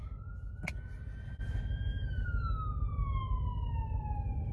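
Ambulance siren wailing: its pitch rises slowly for about two seconds, then falls steadily and starts to climb again at the end, over a low rumble. A brief sharp chirp cuts in about a second in.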